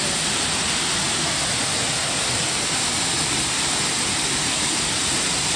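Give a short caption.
Steady rush of a mountain waterfall, Urlătoarea, pouring down a rock face into a shallow pool.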